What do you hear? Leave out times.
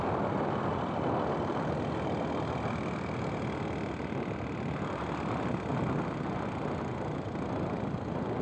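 Motorcycle engine running steadily under way, with an even rushing noise over it.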